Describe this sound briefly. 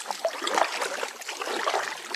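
Packraft paddling: water splashing and trickling off the paddle blades with each stroke.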